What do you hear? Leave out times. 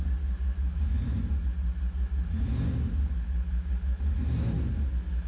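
Maserati Levante 3.0 V6 turbodiesel idling in sport mode with a deep, steady drone boosted by a Kufatec Sound Booster active sound module.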